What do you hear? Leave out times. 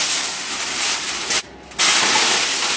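Aluminium foil crinkling and rustling as a sheet is laid over a roasting pan and pressed down around its rim.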